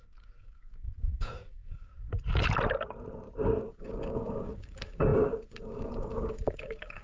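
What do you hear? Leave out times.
Water sloshing and gurgling.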